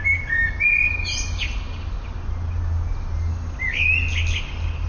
ambience near an abandoned factory site, sounds of people inside the building, attending a field recording workshop held by Peter Cusack and me.
(Sony PCM D50, DPA4060)